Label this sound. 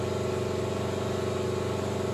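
car engine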